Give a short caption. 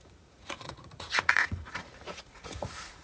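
A page of a picture book being turned by hand.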